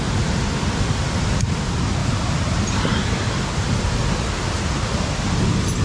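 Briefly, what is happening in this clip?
Steady loud rush of a waterfall close at hand, with now and then a light metallic clink of carabiners and climbing gear.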